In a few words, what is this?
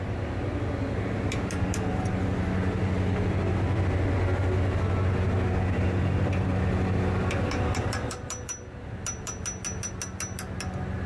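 hammer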